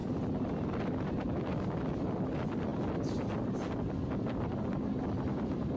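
Indian Railways EMU local train running, heard from aboard it with wind buffeting the microphone: a loud steady rumble with a low hum under it and two brief high hisses, about half a second and three and a half seconds in.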